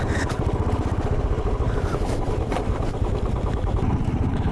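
Motorcycle engine running while riding, with a rapid steady firing beat and a few sharp knocks over it.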